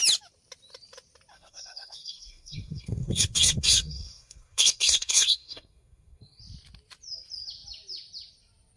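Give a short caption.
Rose-ringed parakeets calling.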